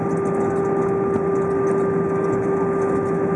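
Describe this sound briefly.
Cabin noise of an Airbus A320 rolling out on the runway just after landing: a loud, steady roar of engines, airflow and wheels, with a steady hum running through it.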